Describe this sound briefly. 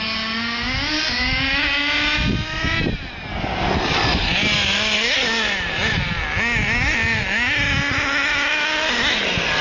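Small combustion engine of an XTM XLB RC car revving under throttle.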